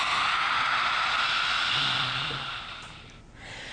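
A long, forceful open-mouthed 'ha' exhale of lion's breath (simhasana), made with the tongue stretched out and down, a strong breathy rush like fogging up a window. It fades out about three seconds in.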